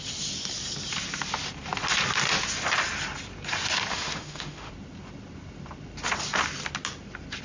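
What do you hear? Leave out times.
A large sheet of origami paper rustling and crinkling as it is turned over and folded, with hands sliding across it to press the creases flat. The sounds come in irregular bursts with short quiet gaps.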